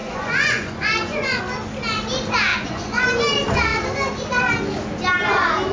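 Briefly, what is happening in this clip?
High voices of young children speaking their lines on stage, one after another in quick turns, over a steady low hum.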